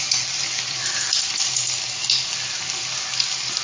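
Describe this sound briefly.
Batter-coated chicken balls deep-frying in hot oil.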